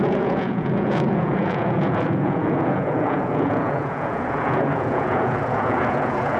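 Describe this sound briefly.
Twin General Electric F404 turbofan engines of an F/A-18C Hornet fighter jet, running loud as it manoeuvres overhead.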